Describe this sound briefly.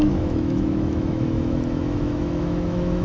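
BMW four-cylinder engine accelerating hard from a standstill, heard from inside the cabin. Its pitch climbs steadily.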